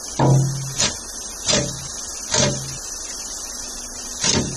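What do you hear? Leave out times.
Irregular knocks on a clear plastic tub as a young quince monitor lizard works a mouse in its jaws against the floor and wall, about five of them.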